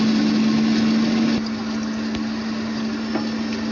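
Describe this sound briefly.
Electric food chopper's motor running at full speed, blitzing ginger, garlic and green chillies into a dry paste.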